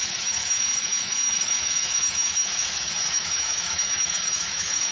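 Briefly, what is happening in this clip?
Plasma torch on a Zinser pipe-cutting machine cutting through a 24-inch diameter tube: a steady hiss with a constant high-pitched whine over it.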